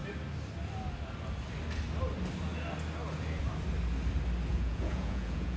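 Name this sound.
room noise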